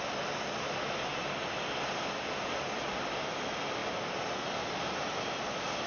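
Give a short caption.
Boeing 737-800's CFM56-7B turbofan engines running at low taxi thrust as the airliner rolls past close by: a steady, loud jet rush.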